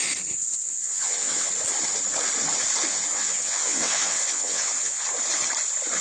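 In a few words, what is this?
wading water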